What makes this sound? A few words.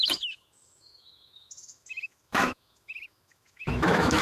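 shovel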